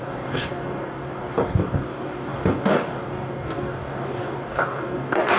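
Steel wedges and body of a quick change tool post clinking and knocking as the wedges are pulled out and set on a wooden bench: a series of sharp metal clicks and knocks, the loudest about two and a half seconds in.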